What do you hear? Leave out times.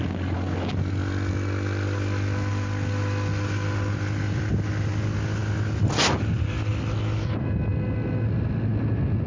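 Small motorbike engine running steadily while riding, with rumbling wind noise on the microphone.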